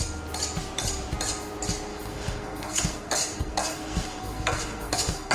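A small knife scraping along the top edge of a metal tart ring, trimming off excess pastry dough: a quick run of short metallic scrapes, about two or three a second.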